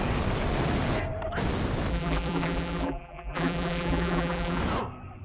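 A man screaming in three long yells with short breaks between them, so loud that the microphone clips them into harsh, static-like noise.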